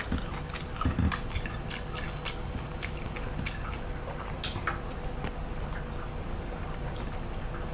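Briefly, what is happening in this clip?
Someone eating fried chicken liver and rice by hand.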